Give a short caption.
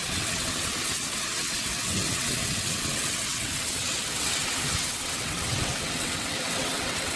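Steady hiss of steam from a GWR Hall class steam locomotive, No. 4936, standing with its train.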